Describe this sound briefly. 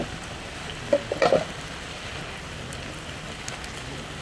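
Wooden spoon stirring vegetables in a Lodge cast-iron skillet: clacks and scrapes against the pan in two spells.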